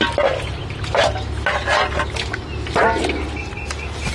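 A steel bowl scooping and splashing muddy water out of a shallow mud hole, with irregular splashes and the bowl knocking and scraping against the mud.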